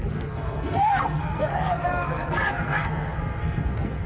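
Short shouted calls across an indoor football pitch, the loudest about a second in, with rising-and-falling pitch and a few more calls following, over a steady low hum.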